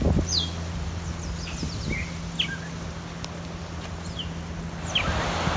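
Outdoor ambience with birds giving several short, high chirps that slide downward, scattered throughout, over a steady low hum and background hiss that grows slightly louder near the end.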